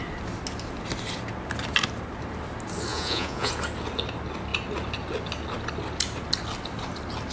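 Bamboo shoots being peeled and eaten: a string of short, sharp crisp crunches and tearing snaps from biting and pulling apart the fibrous shoot, over a low steady hum.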